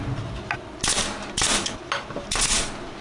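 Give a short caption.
Porter-Cable pneumatic 18-gauge brad nailer firing nails into a wooden beehive frame, a run of about six sharp cracks, mixed with knocks of the frame being turned over and set down.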